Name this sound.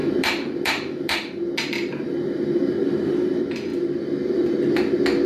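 hammer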